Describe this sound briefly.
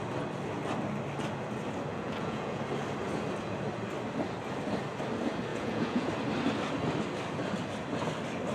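Freight train of intermodal well cars, many of them empty, rolling past close by: a steady rumble of steel wheels on rail with clickety-clack from the wheels over the rail joints.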